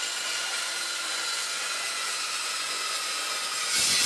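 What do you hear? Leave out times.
Evolution Evosaw 355 14-inch metal-cutting chop saw with its carbide-tipped blade running with a steady high whine.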